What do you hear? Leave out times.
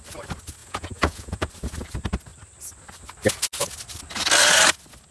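Scattered wooden knocks and clatter as plywood wall panels are handled and set in place on the outhouse frame.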